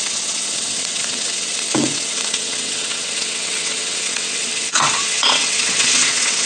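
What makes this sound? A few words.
frying food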